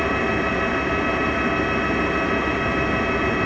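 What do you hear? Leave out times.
Jet airliner engines running: a steady drone with several high, fixed whining tones over it.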